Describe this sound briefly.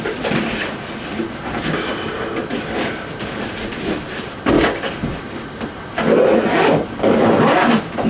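Handling noise of a projector's carry bag being packed with its power cable.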